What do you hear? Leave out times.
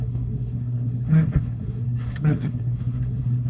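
Steady low hum of a vehicle engine idling, heard from inside the cab.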